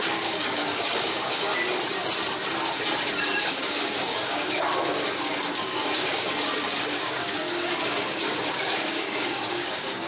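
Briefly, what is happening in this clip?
Coin pusher arcade machine: tokens clinking and dropping, with a sharper clink now and then, over a steady din of machine tones.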